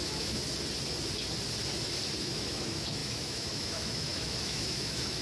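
Steady rushing noise of several high-flame gas wok burners, with a few light clinks of metal ladles against the woks.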